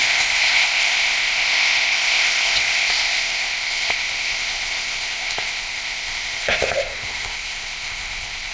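Hog plum flowers and spices sizzling steadily in oil in an iron wok. A few sharp clicks come through, the loudest, with a short metallic ring, about six seconds in.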